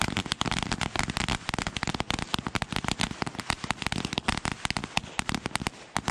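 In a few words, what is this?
firecracker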